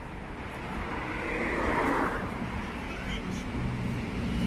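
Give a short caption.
Street traffic noise.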